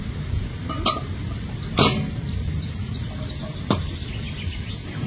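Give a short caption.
Four sharp knocks, irregularly spaced.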